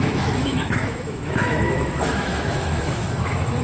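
A basketball bouncing on concrete: three sharp bounces in the first second and a half, each coming a little sooner than the last, then it dies away.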